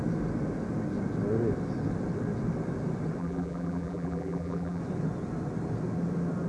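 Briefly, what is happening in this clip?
Steady road and engine noise inside a moving car's cabin.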